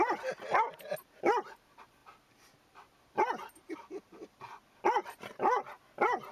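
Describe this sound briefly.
Chocolate Labrador retriever barking angrily at a ceramic St Bernard statue it treats as another dog: about a dozen short barks in irregular clusters.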